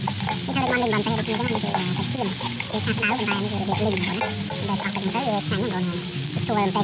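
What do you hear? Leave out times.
Lamb sizzling in a hot pan while it is stirred, with many sharp clicks and scrapes of the utensil against the pan over a steady frying hiss.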